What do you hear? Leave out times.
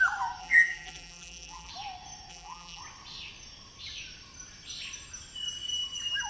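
Rainforest birdsong: a phrase made of a long falling whistle over a fast run of notes.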